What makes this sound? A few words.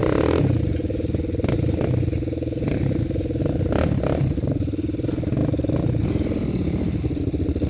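ATV engine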